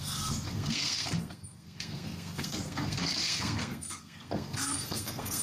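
Metal hand truck rattling and clattering as it is wheeled over a doorway and threshold, over a steady low hum.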